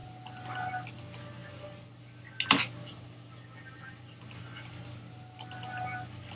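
Light clicks of a computer mouse and keyboard, coming in small quick clusters of two to four, with one louder click about two and a half seconds in, over a faint steady hum.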